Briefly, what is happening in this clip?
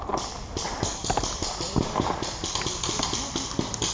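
Paintball markers firing.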